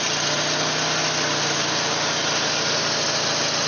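Huskee riding lawn mower's engine running steadily just after starting, its tone settling a little lower about a second in as the choke is worked. It runs smoothly.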